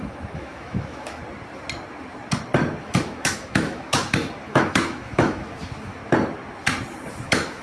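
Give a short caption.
Meat cleavers chopping through beef ribs on wooden log chopping blocks.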